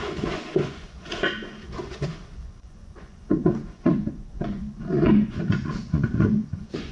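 Scattered light metallic knocks, clicks and clunks, with some shuffling, as the bell housing is handled and fitted onto an Eaton RTLO16913A transmission case.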